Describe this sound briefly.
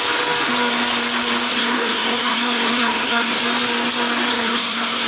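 ORPAT 1600-watt blender with a stainless-steel jar running at full speed, grinding hard dried turmeric pieces into powder: a loud, steady motor whine over dense grinding noise.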